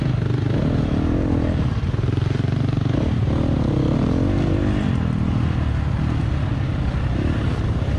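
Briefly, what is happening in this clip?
Dirt bike engine running hard, its revs rising and falling continually as it is ridden.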